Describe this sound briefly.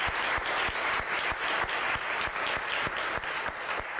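Small audience applauding.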